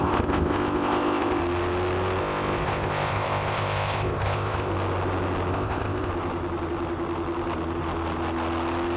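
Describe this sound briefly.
Motorcycle engine running steadily at low revs, its pitch drifting slowly down and back up as the bike creeps along in stop-and-go traffic, with a constant low hum beneath it.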